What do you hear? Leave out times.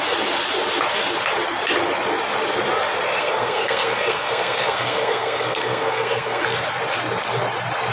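A metal spoon and a wooden spatula scraping and clinking against a metal cooking pan as thick palabok sauce is scooped out of it.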